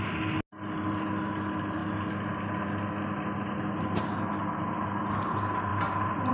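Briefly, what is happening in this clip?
Hot oil sizzling steadily as bottle-gourd kofta batter deep-fries in a steel kadai, over a steady low hum.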